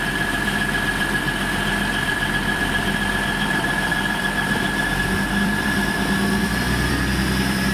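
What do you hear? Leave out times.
Grand Central Class 180 five-car diesel multiple unit pulling away from a platform, its underfloor diesel engines working hard under power with a steady high whine. A note rises as the train gathers speed, and the rumble grows louder as the coaches pass close by.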